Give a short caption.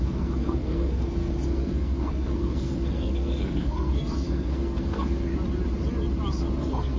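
Cabin noise inside a Boeing 737-700 taxiing: a steady, loud low rumble from its CFM56 engines and airframe, with a steady hum above it.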